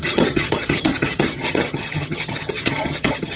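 Badger-hair shaving brush working lather on stubbled skin: faint, irregular scratchy brushing strokes, a few a second.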